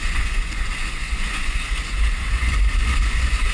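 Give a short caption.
Dog sled running over a packed snow trail: steady hiss and scrape of the runners on snow, with wind buffeting the microphone in a heavy, uneven rumble.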